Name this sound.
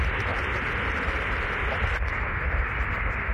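water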